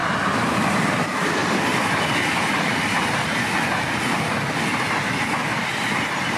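ICE high-speed train passing close by at speed, a steady rushing noise from its power car and coaches.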